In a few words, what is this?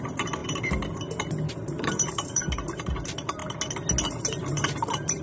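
spoon and glass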